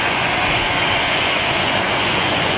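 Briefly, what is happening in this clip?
Jet airliner engines running, a loud, steady noise without breaks.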